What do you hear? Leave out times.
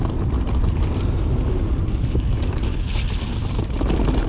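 Wind buffeting the microphone of a camera on a Santa Cruz mountain bike descending a dirt trail at speed, over the rumble of knobby tyres on dirt, with scattered clicks and knocks as the bike rattles over bumps and roots.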